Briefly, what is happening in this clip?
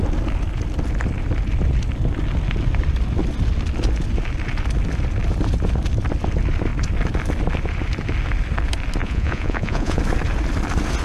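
Wind buffeting the microphone of a camera riding on an electric mountain bike, over the rumble of knobbly tyres rolling on a dirt and gravel trail. Scattered clicks and knocks come from the bike rattling over bumps.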